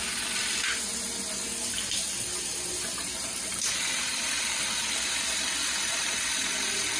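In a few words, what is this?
running water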